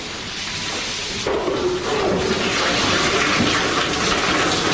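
Water rushing and splashing, a steady gushing that grows louder about one and a half seconds in.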